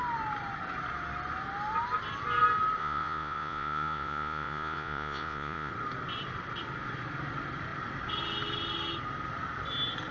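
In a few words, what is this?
siren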